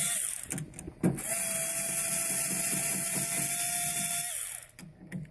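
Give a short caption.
Cordless electric screwdriver with a T10 Torx bit whining in three bursts as it backs out the coupler screws, the last and longest winding down in pitch as it stops.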